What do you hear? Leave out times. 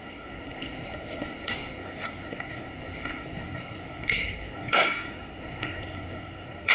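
Metal knife and fork scraping and clinking against a ceramic plate while cutting a chicken drumstick: a few soft ticks and four sharp clinks that ring briefly.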